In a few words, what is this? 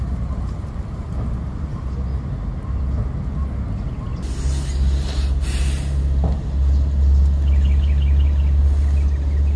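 vehicle engine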